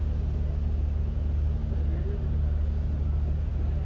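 Steady low drone of a cruise boat's engine under way, with the rush of water from its wake.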